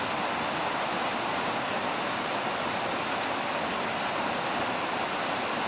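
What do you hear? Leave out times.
Stream water rushing steadily over rocks.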